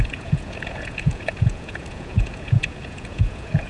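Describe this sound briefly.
Muffled underwater sound picked up by a camera in a waterproof housing while snorkeling.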